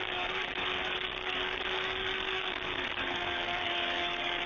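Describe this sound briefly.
Sportbike engine running steadily at low revs.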